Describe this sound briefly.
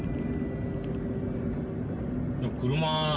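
Steady engine and tyre rumble of a car driving, heard from inside the cabin.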